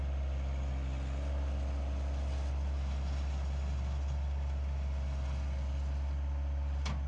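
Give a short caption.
John Deere 1023E subcompact tractor's three-cylinder diesel engine running steadily, with a few light clanks.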